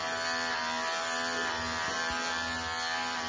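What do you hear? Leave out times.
Wahl electric pet clippers running steadily with a buzzing hum as they cut through a Siberian forest cat's matted, pelted coat, the loudness swelling and fading slightly as the blade is worked along.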